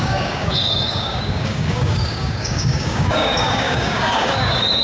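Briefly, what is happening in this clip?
Indoor gym during a volleyball match: sneakers squeaking on the hardwood court, volleyballs being hit and bouncing with sharp smacks, over indistinct voices of players and spectators echoing in a large hall.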